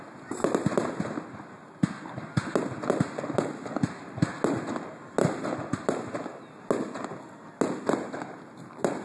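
Aerial fireworks shells bursting in a fast, uneven string of sharp bangs, about fifteen in all, each trailing off into a short echo.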